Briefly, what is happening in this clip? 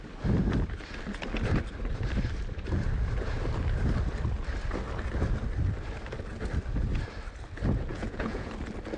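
Wind buffeting the microphone, a rumbling noise that swells and dips in uneven gusts, with faint scattered clicks.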